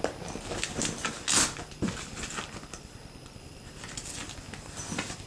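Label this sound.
backpack zipper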